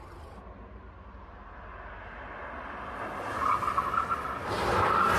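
Kia EV6 GT electric car driven hard toward the listener, with no engine note, only tyre and wind noise. It builds from a faint hiss about two and a half seconds in to a loud rush, and the tyres squeal through a corner near the end.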